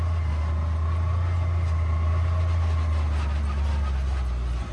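A vehicle engine running steadily at a constant speed, a low, even drone that dips in level shortly before the end.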